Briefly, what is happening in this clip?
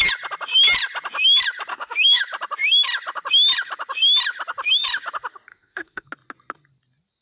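Grey francolins calling loudly.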